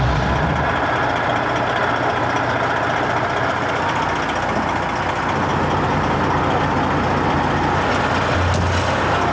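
Kenworth semi-truck's diesel engine running steadily, with a sharp click about eight and a half seconds in and a deeper low rumble coming in near the end.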